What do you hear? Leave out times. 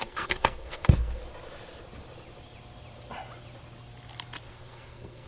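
Handling noises on a boat deck as a caught fish is unhooked.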